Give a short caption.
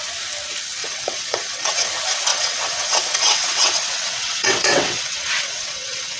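Red paste sizzling and bubbling in hot oil in a wok, with light scraping clicks from stirring.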